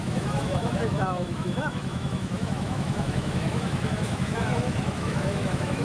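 A fire truck's engine running steadily with a low rumble, under the overlapping chatter of a crowd.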